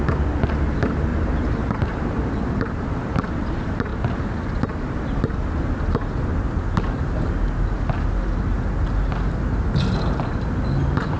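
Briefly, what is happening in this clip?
Basketball bouncing and thudding on an outdoor hard court, with repeated short knocks through the stretch, over a steady low rumble.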